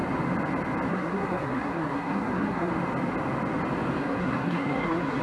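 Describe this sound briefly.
Steady whir of a Goodman 80% single-stage gas furnace's inducer motor running during a call for heat, while the burner stays unlit because the gas valve's outlet pressure is too low.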